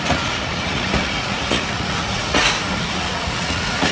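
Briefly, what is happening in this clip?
Pakistan Railways express passenger coaches rolling slowly past on a station loop line: a steady rumble with irregular sharp clacks of the wheels over rail joints.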